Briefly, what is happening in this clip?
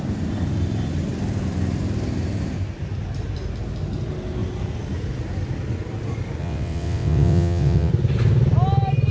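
Motorbike engines running through a busy market street, with voices of people talking.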